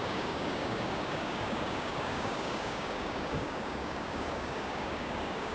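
Whitewater rapids of the Beas River rushing around an inflatable raft: a steady, even rush of turbulent water.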